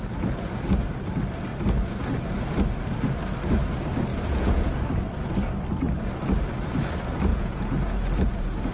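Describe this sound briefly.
Heavy rain pelting a moving car's windshield and roof, heard from inside the cabin, with low rolls of thunder in a severe thunderstorm.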